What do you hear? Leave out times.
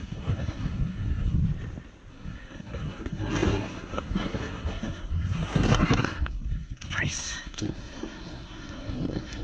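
Wind buffeting the microphone of a helmet-mounted camera while snowboarding, mixed with the scrape of the board sliding over snow.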